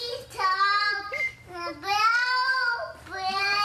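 A toddler's high voice singing out long, held notes, about three drawn-out calls with short breaks between them.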